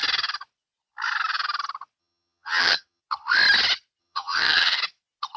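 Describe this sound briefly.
Vulture calling.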